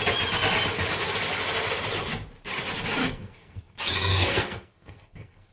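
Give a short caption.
Power drill driving a hole saw through a drywall ceiling.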